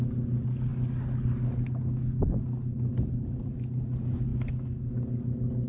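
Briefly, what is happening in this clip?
Watersnake electric trolling motor running steadily on the kayak, a constant low hum with a few light knocks and clicks over it.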